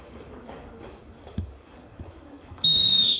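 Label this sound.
whistle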